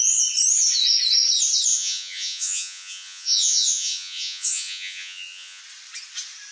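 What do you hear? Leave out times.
Small birds chirping and singing in high, quick trills and twittering phrases.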